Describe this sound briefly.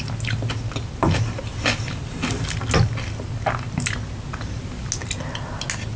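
Close-miked mouth sounds of chewing chewy Korean rice cakes (tteokbokki) in a sticky sauce: a run of wet clicks and smacks at uneven intervals.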